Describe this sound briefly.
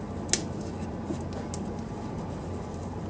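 A few faint, short crackles and clicks as old ceramic insulation tape, browned and brittle from use, is pulled apart and peeled off a 3D printer extruder's heater block by hand.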